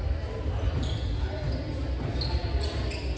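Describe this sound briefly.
Echoing gymnasium with volleyballs thudding against hands and the hardwood floor at irregular moments, short high sneaker squeaks, and players' voices in the background.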